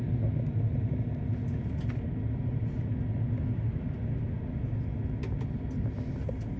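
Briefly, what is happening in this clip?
Airliner cabin noise while taxiing: a steady low rumble from the jet engines at idle and the wheels rolling. A few short sharp clicks or rattles stand out over it.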